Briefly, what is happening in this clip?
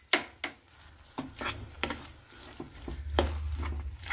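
Flat metal spatula scraping and knocking against a nonstick kadhai while stirring ketchup into a thick potato-and-vegetable mash.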